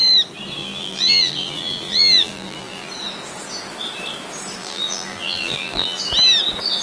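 Eurasian sparrowhawk chick begging from the nest: a thin, high call that rises and falls, given three times about a second apart and again about six seconds in. Small songbirds twitter faintly between the calls.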